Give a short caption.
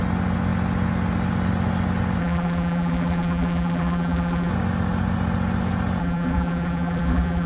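Riverboat engine running steadily under way, a constant drone.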